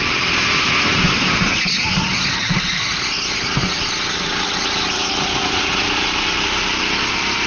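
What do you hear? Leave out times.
Rental go-kart engine running at speed on the track.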